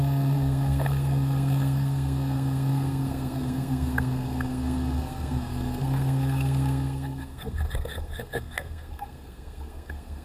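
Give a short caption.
Kayak downrigger's cable humming as it is trolled through the water with the weight down, about 19 feet deep.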